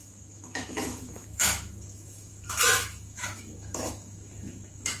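Steel ladle clinking and scraping against a steel kadai as thick chicken curry is scooped out and served onto a steel plate: several separate clinks and scrapes, the loudest about one and a half seconds in.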